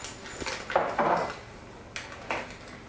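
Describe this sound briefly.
Crinkling of a plastic snack packet being opened and shelled sunflower seeds poured from it into a ceramic bowl, with sharper knocks of bowls set down on the countertop.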